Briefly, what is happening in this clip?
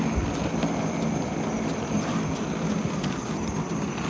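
Steady rumble of wheels rolling over rough asphalt, with scattered small clicks and rattles and a faint steady high tone above it.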